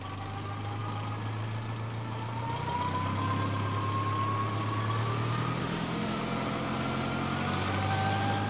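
A John Deere 4020 tractor's engine running steadily, its pitch climbing slowly, with a lower rising tone taking over in the last few seconds.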